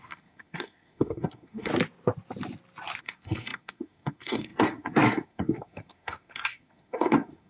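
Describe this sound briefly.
Irregular clicks, knocks and rattles of small metal vape atomizer parts being handled and picked out of a clear plastic compartment organizer box on a wooden desk.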